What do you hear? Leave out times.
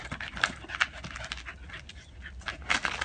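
A small dog panting as it pushes and mouths a worn football across asphalt, with irregular short scuffs and scrapes.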